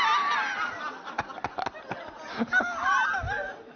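High-pitched laughter in two bursts, one at the start and another about three seconds in, with a few light clicks between.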